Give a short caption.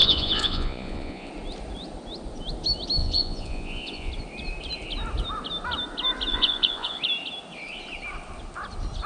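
Several wild birds singing and calling: repeated quick series of high, sweeping notes, with lower, harsher calls in between.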